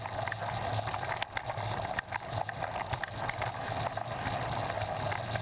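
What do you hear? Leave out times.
Mountain bike riding fast over a rough dirt track: a steady rush of wind and tyre noise with constant small rattles and knocks from the bike and the ground.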